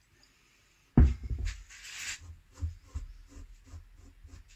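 A sharp knock on the wooden workbench about a second in, then a cloth rubbing over a clamped wooden box, with light irregular knocks and rustles of hands working around the clamps.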